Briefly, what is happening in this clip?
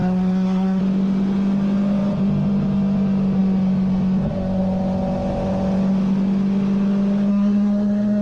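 Porsche 914 race car's engine under hard acceleration, heard from inside the open cockpit.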